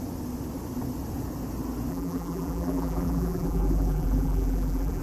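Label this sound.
train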